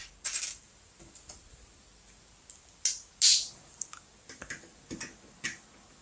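A few sharp clicks and light taps of plastic LEGO bricks being handled and pressed on a model, the loudest a little before three and a half seconds in, with quiet gaps between.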